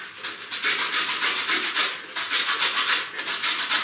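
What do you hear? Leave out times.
Small hand saw cutting through a thawed green sapling, wood rasping in quick back-and-forth strokes with a few brief pauses.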